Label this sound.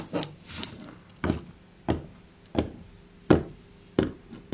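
toy horse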